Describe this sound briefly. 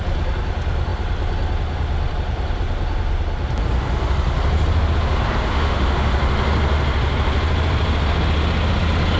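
Steady cabin noise of a car driving on a city street: a constant low engine and road rumble with tyre hiss, heard from inside the car.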